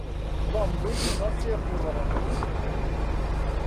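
Motorcycle engine idling steadily in stopped traffic, growing louder over the first second.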